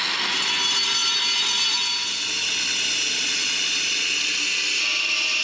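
Handheld angle grinder cutting through an old clay drain pipe: a steady high whine over the rasp of the disc grinding into the clay, held at an even level without letting up.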